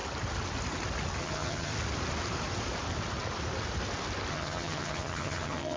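Steady rushing water noise with no pause or change. Near the end a short wavering pitched call cuts in, briefly louder than the water.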